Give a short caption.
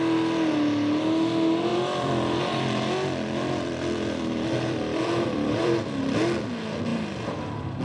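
V8 engine of a hot rod pulling tractor running at high revs under load as it drags the weight transfer sled, its pitch wavering as it bogs and picks up.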